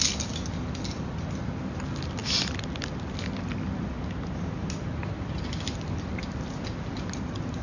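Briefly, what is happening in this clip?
Light metallic clicks and clinks of climbing hardware.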